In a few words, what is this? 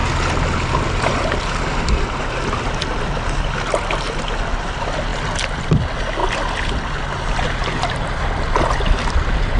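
kayak paddle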